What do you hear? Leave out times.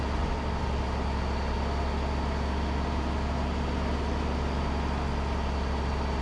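A large engine idling steadily: a constant deep hum with a faint high whine above it.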